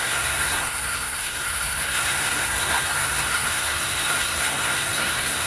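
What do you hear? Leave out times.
Large vertical band saw running with a steady high whine as wooden slabs are ripped through the blade.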